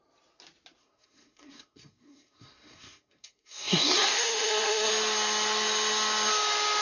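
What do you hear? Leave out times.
A mitre saw blade spinning down with a falling whine.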